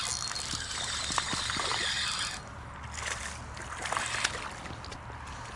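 Creek water sloshing and splashing, with several short splashes, as a hooked smallmouth bass is fought at the surface.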